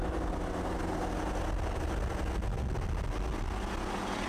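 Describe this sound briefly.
Ford Mustang's Gen 1 Coyote 5.0 L V8 running at a steady engine speed while the car is being driven, a loud, deep exhaust note.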